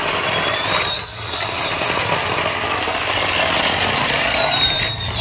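Remote-control toy fighter jet running across a stone floor: a steady whir from its small electric drive and wheels, dipping briefly twice, about a second in and near the end.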